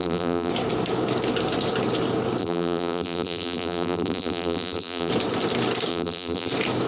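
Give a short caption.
Plastic wrapping being peeled and pulled off a chub of raw ground beef, with irregular crinkles and wet squishing of the meat as it is squeezed out.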